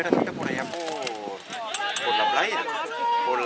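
Spectators talking, several voices overlapping with no words made out. In the second half one voice holds a longer call.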